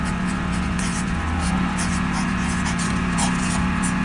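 Pen writing on lined notebook paper: faint short scratching strokes as an equation is written out by hand, over a steady low hum.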